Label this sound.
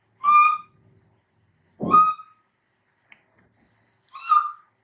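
monkey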